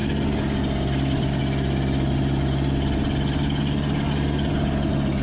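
Fishing boat's engine running steadily at a constant speed.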